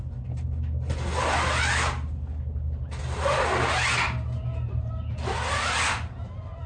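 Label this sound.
rustling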